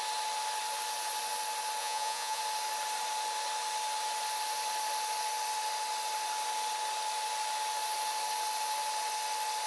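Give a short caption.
A K40 CO2 laser cutter running while it cuts cardboard: a steady whir of its fans and pumps with a steady hum.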